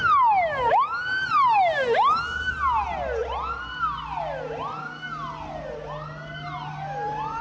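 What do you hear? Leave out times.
Vehicle siren.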